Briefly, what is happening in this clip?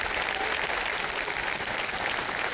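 Large crowd's sustained applause, a dense patter of many hands clapping that slowly grows fainter.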